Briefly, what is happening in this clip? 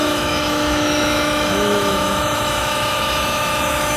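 Hydraulic clothing baler's power unit running, its electric motor and pump humming steadily with a held tone.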